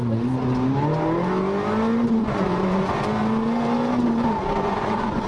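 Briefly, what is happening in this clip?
Peugeot 106 rally car's engine heard from inside the cabin.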